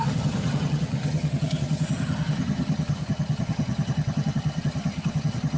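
Royal Enfield Bullet's single-cylinder engine idling with a steady, rapid, even thumping beat.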